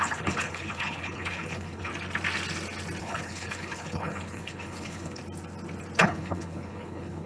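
Hot oil sizzling and crackling in a skillet as breaded beef cube steak fries, with one sharp knock a little over five and a half seconds in.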